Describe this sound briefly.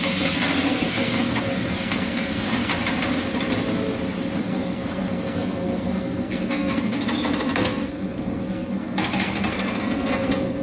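Hand-cranked betel nut (supari) cutting machine running, with a continuous mechanical clatter from its gears and blade as it slices the nuts.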